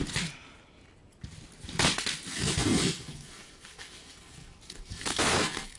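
A cardboard parcel being handled and opened by hand: a few short bursts of rustling, scraping and ripping, the loudest about five seconds in.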